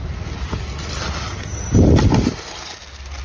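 Handling noise as a plastic-wrapped battery charger is pulled out of a fabric tool bag: light rustling and small clicks, with one brief, loud, muffled bump a little past one and a half seconds in.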